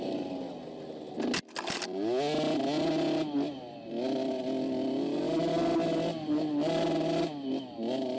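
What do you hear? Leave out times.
Kids' minicross motorcycle engine being ridden hard, its pitch rising and falling as the throttle is opened and shut, with a few sudden drops.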